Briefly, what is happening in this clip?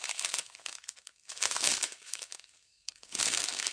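Small clear plastic bags of round diamond-painting drills being handled, the thin plastic crinkling in three short bouts.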